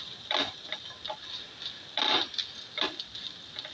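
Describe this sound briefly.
Spatula clicking and scraping against the pan while sautéing sliced onions and cumin seeds.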